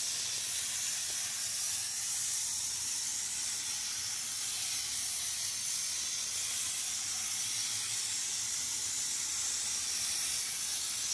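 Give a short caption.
Compressed-air bed-liner spray gun with a screw-on bottle spraying Raptor liner: a steady, high hiss of air and atomised coating.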